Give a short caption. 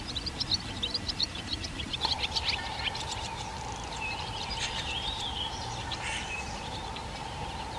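Several wild birds chirping and calling on and off over a low rumbling background.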